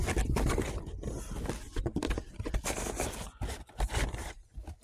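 Hands rummaging in a cardboard delivery box: cardboard rustling and scraping in irregular bursts, with short knocks as a beer bottle is lifted out.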